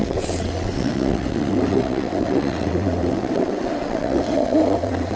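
Steady scraping rumble of a snowboard sliding down packed snow.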